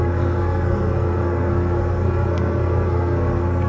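Steady electrical hum with a stack of buzzing overtones, the kind of mains hum a recording setup picks up. A faint click comes about two and a half seconds in.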